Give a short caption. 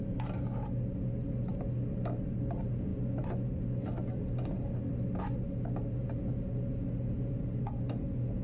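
Metal tongs clinking and scraping against a stainless steel bowl as chopped steak is stirred through cheese sauce, about a dozen light, irregular clicks. Under them runs a loud, steady, low mechanical hum.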